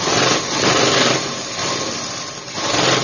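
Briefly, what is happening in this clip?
Domestic sewing machine running and stitching a seam through fabric, its speed rising and falling in several surges.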